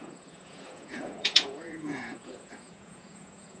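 Two sharp clicks in quick succession about one and a half seconds in, over a faint, steady, high insect trill; a low voice murmurs briefly after the clicks.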